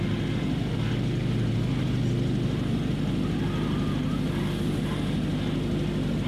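A steady, low, engine-like drone that holds an even level throughout and swells slightly about a second in.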